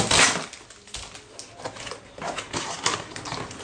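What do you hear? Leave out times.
Product packaging being opened and handled by hand.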